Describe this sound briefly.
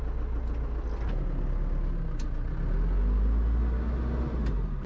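Diesel engine of a New Holland HL95B backhoe loader running steadily, heard from inside the cab. Its pitch rises and falls as the machine works.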